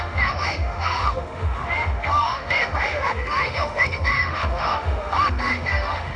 Speech > Solo speech
Nam sell food say 'Nem tro, nem huê thạch, lai vung 20 ngàn hộp, Ngon! Pa tê, chả lụa, chả huế, ngôn!'. Record use iPhone 7 Plus smart phone 2025.05.12 20:32
sell, nem, food, business